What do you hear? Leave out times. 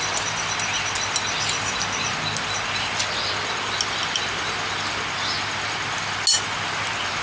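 Chopsticks clinking against a small ceramic bowl.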